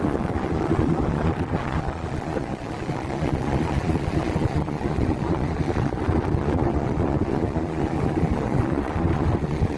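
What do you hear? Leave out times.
Strong wind buffeting the phone's microphone, over rough surf breaking on a sandy beach. The noise is steady and dense.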